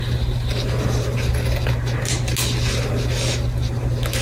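Scissors snipping faintly, trimming overlapping vinyl off a strip of toilet paper, with a couple of sharper snips a little over two seconds in.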